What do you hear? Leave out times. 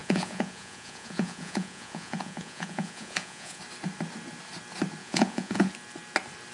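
Irregular light clicks, taps and rubbing from needle-nose pliers and fingers working a rubber fuel line through the grommet of a small plastic fuel tank.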